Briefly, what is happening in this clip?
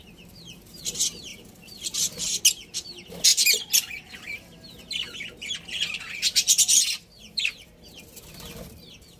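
A flock of budgerigars chirping and chattering, a continuous high twittering broken by clusters of louder, sharp chirps.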